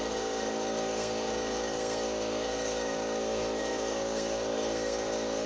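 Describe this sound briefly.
Portable electric air compressor (a yellow Polten) running steadily: a low hum with a cluster of wavering steady tones over an even hiss.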